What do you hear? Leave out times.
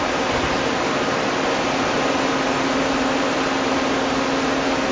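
MTI RM-1 friction stir welding machine running steadily during a steel butt weld: an even mechanical noise with a constant hum from the spinning tool and spindle.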